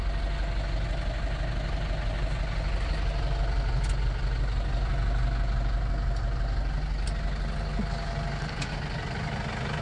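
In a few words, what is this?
tractor engine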